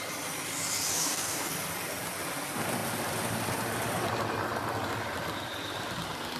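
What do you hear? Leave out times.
OO-gauge model trains running on the track: the whirr of the locomotives' electric motors and wheels on the rails.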